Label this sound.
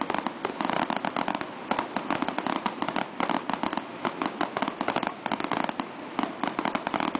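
fireworks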